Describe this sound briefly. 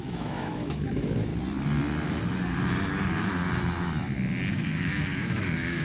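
Motocross dirt bike engines racing on a dirt track, several bikes revving up and down over and over with overlapping rising and falling pitch.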